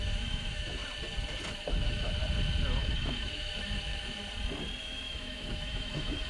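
Electric fishing reel motor winding in line under load: a steady high whine that wavers slightly in pitch, over a low rumble of wind and water.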